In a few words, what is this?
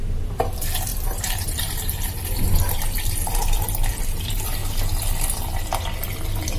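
pouring milk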